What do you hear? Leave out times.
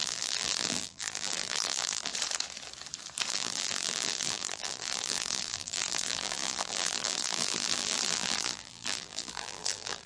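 Clear plastic wrapping around a pack of paper napkins crinkling in irregular bursts as it is handled and torn open, with the paper napkins rustling as one is drawn out.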